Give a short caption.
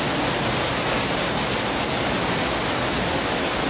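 Steady rain falling on leaves and trees, an even hiss.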